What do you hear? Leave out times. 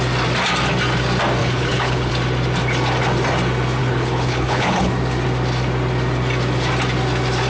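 Summit TX25 compact tractor engine running steadily under load as it pulls a ditch-digging box scraper through dirt.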